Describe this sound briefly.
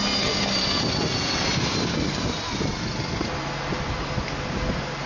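Single-deck bus driving past at close range.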